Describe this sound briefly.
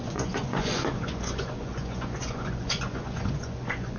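Wet mouth sounds of people eating fried chicken wings: scattered short smacks and clicks from chewing and picking meat off the bones.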